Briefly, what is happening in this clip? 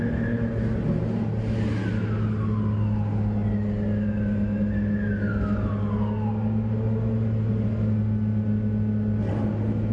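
Ferrari Enzo's V12 engine running steadily at low revs while cruising, heard from inside the car.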